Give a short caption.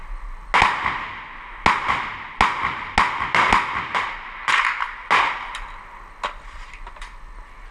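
Rifle shots from a VZ-58 Sporter semi-automatic rifle in 7.62x39mm with a short barrel.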